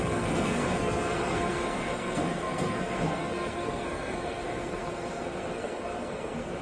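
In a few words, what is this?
diesel locomotive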